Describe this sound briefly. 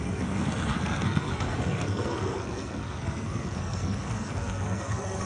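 Model railway trains running on the track.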